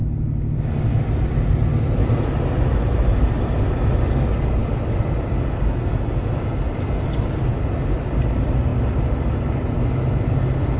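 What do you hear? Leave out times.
Nissan Pathfinder's engine heard from inside the cabin, first humming steadily at idle.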